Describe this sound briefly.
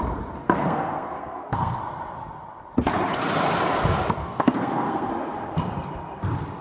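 Racquetball rally: a rubber ball cracking off racquet strings and the court's walls and floor, about a dozen sharp hits, each ringing on in the hard-walled enclosed court.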